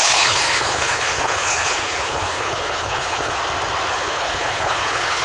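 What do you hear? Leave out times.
Steady drone of a vehicle travelling along a road, engine and tyre noise, swelling louder several times.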